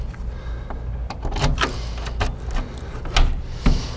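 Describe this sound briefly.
Metal clanks and clicks from a truck's side toolbox lid being shut and its chrome paddle latch being worked.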